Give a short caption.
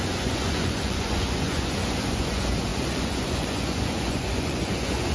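Small waterfalls pouring over boulders into a rocky stream: a loud, steady rush of water.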